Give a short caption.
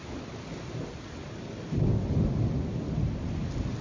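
Heavy rain falling steadily.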